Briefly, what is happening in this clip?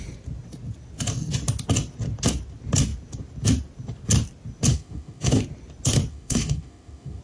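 Parts of a PillBug fidget toy clicking and clinking as it is handled and taken apart by hand.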